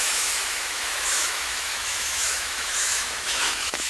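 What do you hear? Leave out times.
Cross-country skis sliding over firm, crusted spring snow: a steady hissing scrape with scattered crackles and clicks.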